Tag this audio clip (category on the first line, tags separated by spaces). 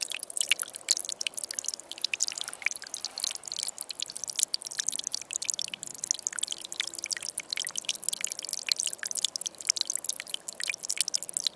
Soundscapes > Nature
creek river stream Water waterstream